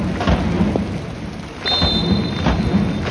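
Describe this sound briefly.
Wind buffeting a phone microphone: a loud, uneven low rumble that surges suddenly in gusts, with scattered knocks.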